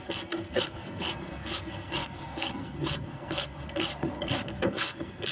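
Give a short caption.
A screwdriver tightening the worm-drive hose clamp on a Mahindra Bolero's air intake duct.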